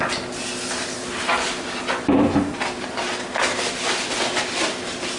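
Handling sounds as a large paper poster is moved about on a wooden cabinet: a few separate light knocks with rustling between them, the loudest knock about two and a half seconds in, over a faint steady hum.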